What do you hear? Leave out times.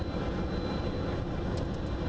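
Twin turbofan engines of an Embraer Phenom 300 heard from inside the cockpit on the takeoff roll.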